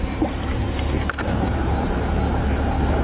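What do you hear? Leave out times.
A vehicle engine idling steadily as a low hum.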